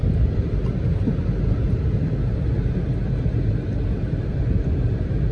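Car idling, heard from inside the cabin as a steady low rumble.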